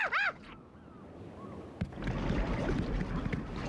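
A brief run of rising-and-falling voice-like cries at the very start, then, from about two seconds in, water sloshing and lapping in an indoor pool where a shark is swimming.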